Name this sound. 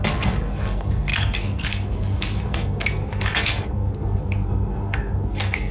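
plastic toys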